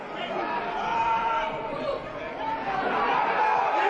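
Football stadium crowd: many voices at once, getting louder about a second in and again near the end.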